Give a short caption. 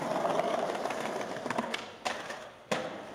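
Skateboard rolling on smooth stone and concrete, with repeated sharp pops, clacks and landings of the board as tricks are tried on a ledge.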